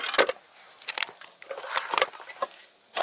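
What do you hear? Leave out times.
Cookware and food handling.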